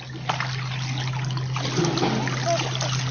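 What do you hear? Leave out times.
Pond water sloshing and splashing around a person's legs as they wade through shallow water, with water trickling and dripping from a hauled-in cast net.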